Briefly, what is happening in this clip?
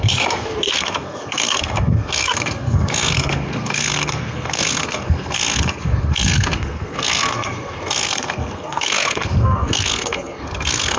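Hand-tool work fixing a satellite dish mount to a concrete slab.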